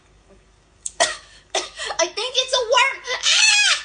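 A child's voice making high-pitched sounds without words after about a second of quiet, climbing to a loud squeal near the end.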